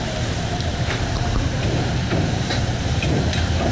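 Busy street-food stall ambience: a loud, steady low rumble with scattered light metallic clicks throughout.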